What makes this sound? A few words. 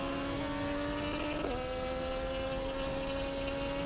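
motorcycle engine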